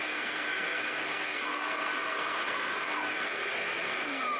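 Vax Life cordless upright vacuum cleaner's motor running at speed with a steady high whine. A second, lower whine joins about one and a half seconds in and drops out a second and a half later. Near the end the vacuum is switched off, and the whine glides down as the motor spins down.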